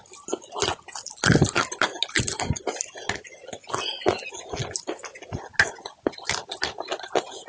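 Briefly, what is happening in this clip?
Close-miked biting and chewing of dry gray clay paste: a fast run of crisp crunches and clicks, with several louder, deeper crunching bites.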